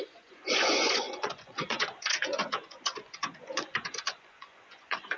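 Computer keyboard typing: a run of irregular, quick key clicks. Two brief bursts of noise come in the first second or so.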